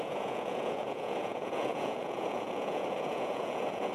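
Homemade copper coil jet alcohol stove burning at full output under a pan, its pressurised jet flame making a steady roar like a petrol or gas stove. The maker is unsure why it runs so busy and thinks vapour may be escaping where the copper pipe passes through the lid.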